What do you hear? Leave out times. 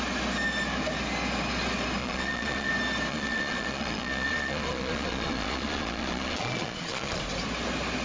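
White GMC garbage truck's diesel engine idling.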